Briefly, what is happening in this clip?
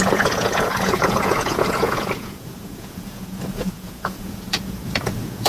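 Home-brewed rice beer poured from a plastic jug through a plastic funnel into a glass bottle.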